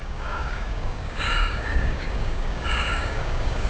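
Heavy breathing of a hiker climbing a steep trail: short hard breaths about every second and a half, over a steady low rumble.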